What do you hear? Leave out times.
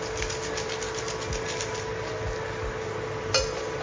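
Steel spoon stirring and scraping thick tomato-onion masala in an aluminium pot.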